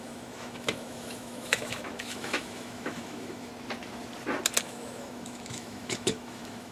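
Small clicks, taps and light rustles of hands handling a flux tube, a plastic bag of wire and small tools on a rubber workbench mat, scattered irregularly, over a faint steady hum.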